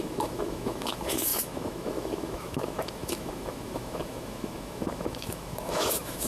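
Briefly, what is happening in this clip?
Close-miked chewing and mouth sounds of a person eating soft layered crêpe cake, with scattered small wet clicks and a handful of short, louder bites spread through.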